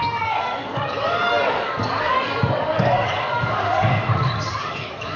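Game sounds on a hardwood basketball court: a ball being dribbled, with many short sneaker squeaks as players cut and change direction, in a large, empty arena.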